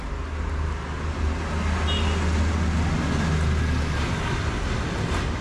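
Steady road-traffic noise: a constant low rumble with a hiss over it.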